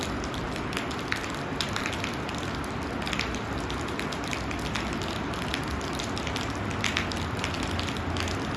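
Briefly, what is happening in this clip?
Steady rain falling, a continuous hiss with many individual drops ticking sharply on a surface.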